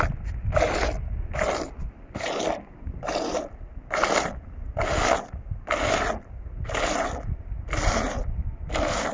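Goat being milked by hand: rhythmic hissing squirts of milk into the froth of a plastic bucket, about one squirt a second, over a low rumble.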